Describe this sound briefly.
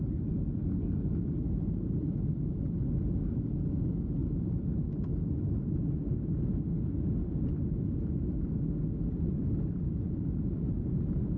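Cabin noise of a Boeing 737-700 taxiing, heard inside the cabin: a steady low rumble from its CFM56 engines at taxi power and the airframe rolling, with no spool-up.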